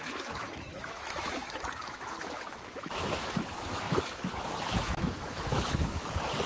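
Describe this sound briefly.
Water sloshing and splashing around horses' legs as they wade through shallow sea water, with wind buffeting the microphone.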